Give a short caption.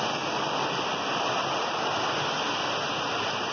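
Lionel electric toy trains running on metal track: a steady, even rushing whir of motors and wheels with no breaks.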